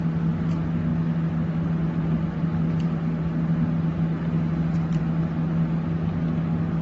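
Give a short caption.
Steady low mechanical hum.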